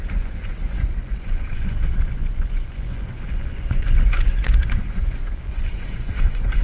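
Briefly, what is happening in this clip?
Mountain bike descending a dirt forest trail, heard from a helmet camera: steady wind buffeting and tyre rumble, with knocks and rattles over bumps.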